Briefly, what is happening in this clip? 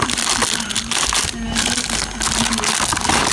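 Clear plastic packaging crinkling in irregular crackles as a plastic-wrapped charger adapter is handled and pulled from the box.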